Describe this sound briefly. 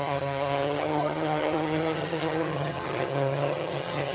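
A field of dirt-track race cars running laps at speed, several engines at once, their pitch rising and falling as they pass and accelerate out of the turns.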